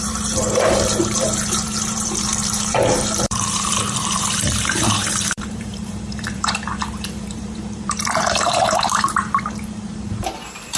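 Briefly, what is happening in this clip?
Tap water running into a metal pot of raw beef chunks being rinsed, with splashing and the odd knock of the meat and pot.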